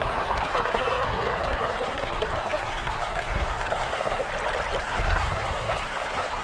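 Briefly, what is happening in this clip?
Shallow trout stream babbling and splashing over rocks close by, a steady rush of water.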